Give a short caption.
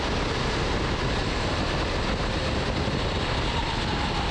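Rental kart's engine running under throttle, heard from the driver's seat and mixed with wind and road noise, muffled through a GoPro in its waterproof housing.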